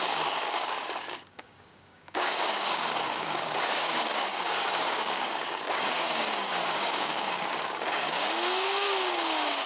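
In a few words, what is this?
chainsaw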